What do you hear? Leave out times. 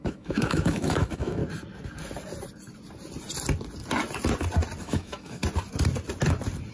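A cardboard shipping box and its packaging being handled and opened: irregular rustling, scraping and sharp knocks.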